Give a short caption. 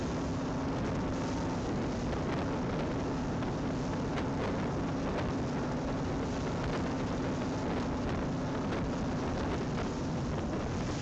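Cigarette-style speedboat running flat out, its engine droning steadily under rushing wind and water spray.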